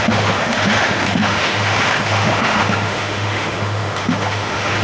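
Irregular soft knocks and taps from an angler handling his gear at the fishing peg, over a steady low hum and outdoor water-side ambience.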